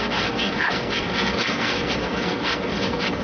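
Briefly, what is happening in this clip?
Stack of 1984 Topps cardboard baseball cards being thumbed through by hand.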